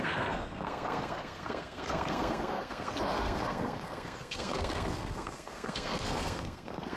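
Skis hissing and scraping over chopped-up, tracked snow in uneven surges with each turn, mixed with wind buffeting the camera microphone. A few short sharp ticks come through in the second half.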